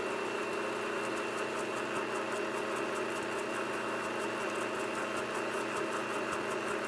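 High-powered countertop blender motor running steadily at its highest setting, a little bit loud, with a steady high tone over the motor noise, while oil is drizzled in to emulsify mayonnaise.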